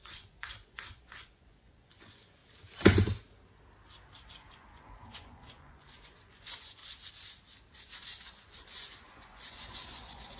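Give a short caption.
Small brush scrubbing dust off the dirty copper heatsink and fan assembly of a Toshiba Satellite L50-C laptop in quick, short scratchy strokes. A few sharp clicks or knocks break in.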